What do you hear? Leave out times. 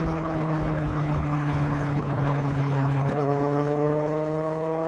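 Kawasaki Z900's inline-four engine through a Zard full exhaust system while being ridden. Its pitch climbs under throttle and drops at shifts or roll-offs several times, with steady stretches of cruising between.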